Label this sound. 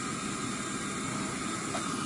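robot vacuum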